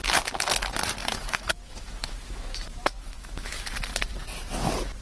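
Plastic bubble-wrap pouch crinkling and rustling as it is pulled open and an item is unwrapped by hand, with a few sharp clicks.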